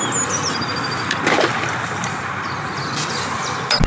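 Steady outdoor hiss of breeze over open water, with a few high bird-like chirps in the first second and a sharp knock just before the end.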